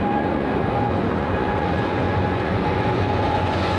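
Boeing 777-300ER's GE90 jet engines running as the airliner rolls along the runway: a steady engine noise with a constant high whine.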